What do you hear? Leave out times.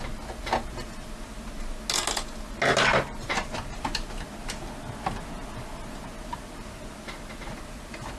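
Scattered small clicks and taps of hands and tools working on a VCR deck's metal chassis during dismantling.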